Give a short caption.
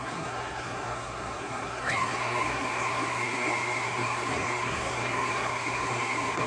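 KitchenAid Artisan stand mixer running, mixing bread dough.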